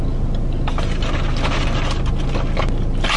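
Steady low hum of a car idling, heard from inside the cabin, with faint scattered clicks in the middle. A word begins right at the end.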